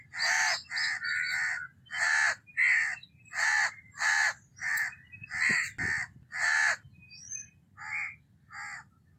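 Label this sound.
bird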